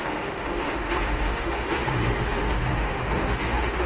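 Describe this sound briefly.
Steady low rumble and hiss of background noise.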